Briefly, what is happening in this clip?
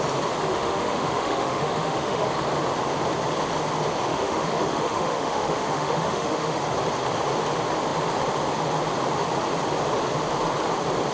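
Small waterfalls pouring into a rocky mountain pool.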